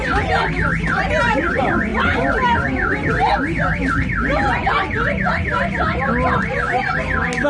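A car alarm sounding, a fast warbling tone that sweeps up and down several times a second, with people shouting beneath it.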